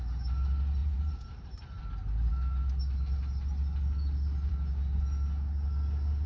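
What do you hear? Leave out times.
Heavy earthmoving machinery at work.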